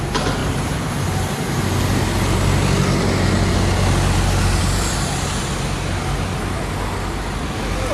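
City street traffic: engines running with a steady low hum that swells about three to five seconds in as a London black taxi drives past close by.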